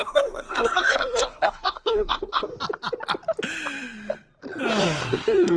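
A young man laughing hard, in quick choppy bursts several times a second, giving way in the last couple of seconds to breathy, wheezing laughs whose pitch slides down.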